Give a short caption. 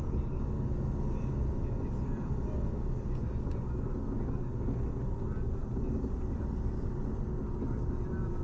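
Steady engine and road rumble heard from inside a moving vehicle.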